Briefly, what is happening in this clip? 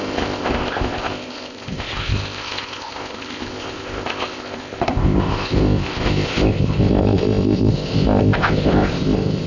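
Wind buffeting an action-camera microphone on a fast mountain-bike descent, with tyres rolling over a dirt trail and knocks and rattles from the bike over bumps.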